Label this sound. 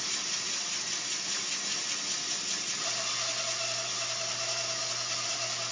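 bandsaw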